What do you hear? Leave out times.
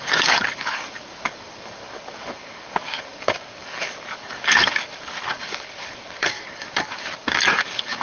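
Firewood being split into kindling on a wooden chopping block: a long series of sharp wooden knocks and cracks at an uneven pace, some coming in quick runs.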